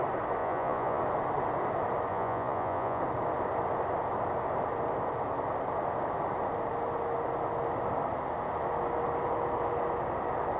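Steady road and engine noise inside a car cruising at motorway speed: an even, unbroken rush of tyre and wind noise.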